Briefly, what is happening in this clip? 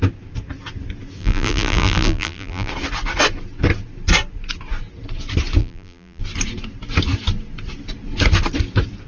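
Kitchen knife cutting raw chicken into pieces on a wooden cutting board: irregular sharp knocks of the blade against the board, with quieter handling of the meat in between.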